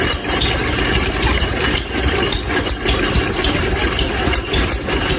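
Antique hit-and-miss stationary engine running a water pump: sharp pops at uneven spacing, roughly two a second, over a steady low running sound.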